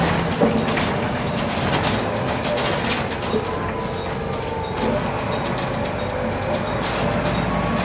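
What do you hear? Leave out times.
Cabin noise of a moving Volvo 7000 low-floor city bus: a steady rumble of engine and road noise with knocks and rattles from the body and fittings, and a whine that slides up and down in pitch as the bus changes speed.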